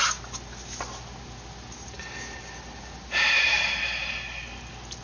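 A few short crinkles of wrapping as a fresh spool of solder is unpacked, then a breathy exhale that starts about three seconds in and fades out over about a second.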